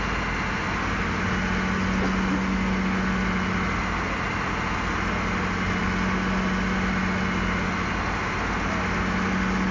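Fire engine running steadily, its engine driving the pump that feeds the hoses, with a low drone that comes and goes.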